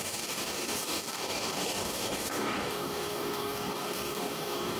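Marinated beef short ribs sizzling steadily on a grill grate over a live fire as the fat renders. There is a single sharp click, like metal tongs touching the grate, about two and a half seconds in.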